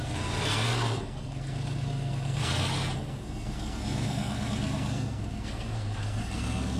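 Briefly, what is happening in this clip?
Rock buggy's engine revving up and down as it crawls over boulders and up a rock ledge.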